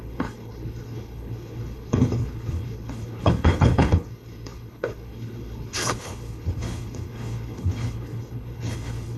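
Spatula scraping and knocking against a mixing bowl and an aluminium tube cake pan as cake batter is poured in and spread. The knocks come at irregular moments, with a cluster of loud strikes a little before halfway, over a steady low hum.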